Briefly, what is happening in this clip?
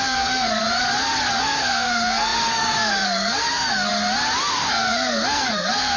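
FPV quadcopter's electric motors and propellers whining, the pitch wavering up and down as the throttle is worked through the flight.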